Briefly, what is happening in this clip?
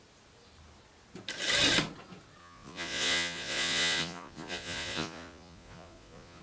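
Industrial lockstitch sewing machine stitching folded bias binding onto a neckline in several short bursts.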